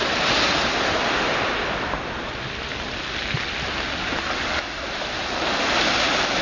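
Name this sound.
sea waves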